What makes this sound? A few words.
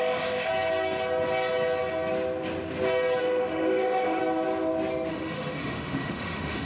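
train horn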